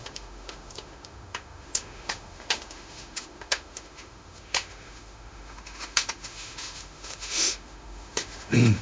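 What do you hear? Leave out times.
Curved scissors cutting through thin plastic moulding: scattered sharp snips and clicks at irregular intervals.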